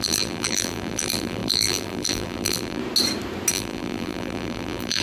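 Metal knife clinking and scraping against a china plate as chopped onion is pushed off it into a steel bowl: a run of light clinks about two a second, with a louder clink near the end.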